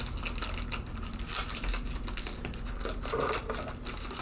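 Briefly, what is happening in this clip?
Pokémon trading cards being flipped through and handled, with crinkling of the foil booster-pack wrappers: a run of irregular short rustles and crackles.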